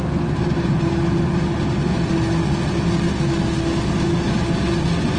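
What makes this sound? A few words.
forage harvester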